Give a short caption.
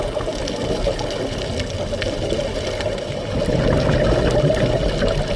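Scuba regulator exhaust bubbles heard through an underwater camera.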